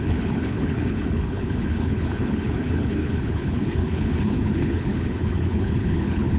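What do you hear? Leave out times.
Long freight train of black open-top gondola cars rolling steadily past: a continuous low rumble of steel wheels on the rails.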